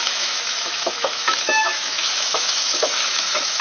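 Crushed garlic and ginger-garlic paste sizzling steadily in hot oil in a non-stick pan. A wooden spatula stirring it knocks and scrapes against the pan several times.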